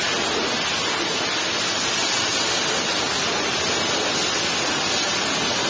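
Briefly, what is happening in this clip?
High-pressure washer jet spraying water against the tarpaulin curtain side of a truck trailer: a steady hiss and spatter of water with no breaks.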